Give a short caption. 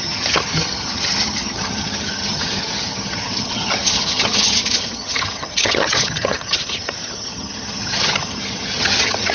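Footsteps and rustling through tall grass and brush, a run of irregular crunches and swishes over a steady outdoor hiss.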